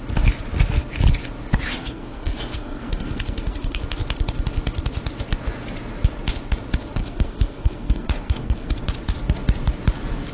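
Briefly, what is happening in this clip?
ASMR hand sounds close to a foam-covered microphone.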